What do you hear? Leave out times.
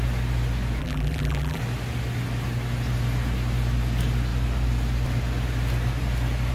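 Steady low mechanical hum with a hiss, as of room machinery such as ventilation or cooling equipment, with a few faint clicks from knife work on a plastic cutting board.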